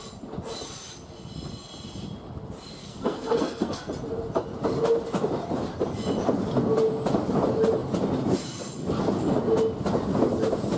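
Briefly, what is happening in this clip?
A JR East E353-series limited express electric train passes directly below, its wheels clattering over the switch points and rail joints.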